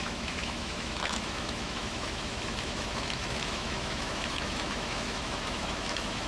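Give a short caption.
Steady hiss of light rain, with a faint low hum of the heavy truck's diesel engine slowly hauling a barge on a multi-axle transporter trailer.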